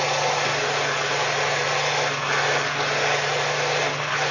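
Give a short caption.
Countertop blender running, blending a liquid leche flan mixture of egg yolks and condensed and evaporated milk. Its motor runs steadily.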